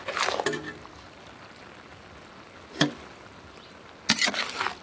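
Metal utensils scraping and tossing a vegetable stir-fry in a steel wok over a low steady sizzle, in two short spells near the start and about four seconds in. A ringing clink of metal on the wok comes about half a second in and a single clank about two and a half seconds in.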